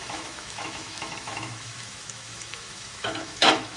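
Chopped onions sizzling as they fry in oil and ghee in a kadai, stirred with a spatula, on their way to light brown. A steady hiss with faint ticks, and two brief louder clatters a little past three seconds in.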